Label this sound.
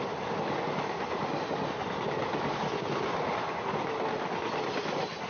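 passenger train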